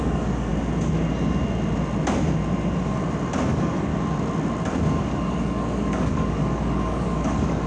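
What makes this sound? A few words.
clothes dryer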